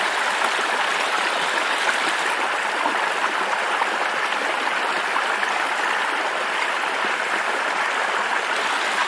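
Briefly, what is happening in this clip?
A small, partly iced-over woodland stream runs and splashes over rocks as a steady wash of water noise.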